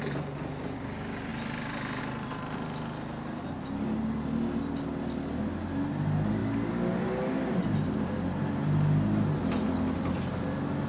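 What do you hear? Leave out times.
XFE-converted diesel single-deck bus engine, heard from inside the saloon: it idles at a high idle speed with a steady hum.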